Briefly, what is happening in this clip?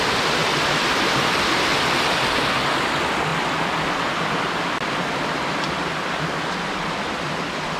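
Water rushing down a small rock cascade in a mountain stream.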